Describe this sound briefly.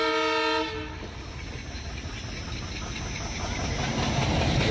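Diesel locomotive air horn.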